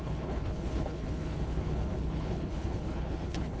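Steady low drone of a semi-truck's engine and road noise inside the cab at highway speed.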